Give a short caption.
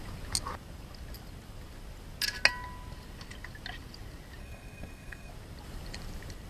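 Underwater sound of cave-diving gear: faint scattered clicks and knocks of equipment.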